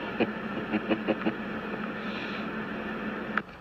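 A kitten crunching a cheese puff: a few sharp crunches about a second in, over a steady background hiss that drops away suddenly after a click near the end.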